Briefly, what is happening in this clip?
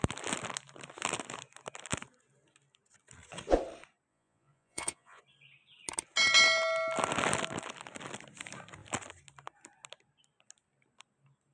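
Mango leaves rustling and crackling as branches are brushed and pushed aside, with scattered sharp clicks.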